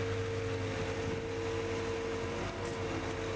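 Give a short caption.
Concrete pump truck's engine running steadily while concrete is pumped out through the hose.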